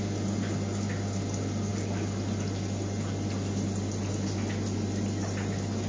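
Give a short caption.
Aquarium pump running: a steady low hum with an even wash of moving water.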